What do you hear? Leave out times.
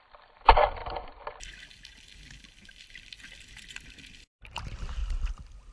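Underwater recording of a speargun firing.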